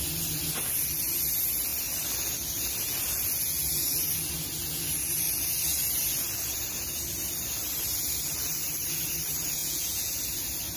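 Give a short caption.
Compressed-air paint spray gun hissing steadily as it lays a coat of transparent red paint on a car panel.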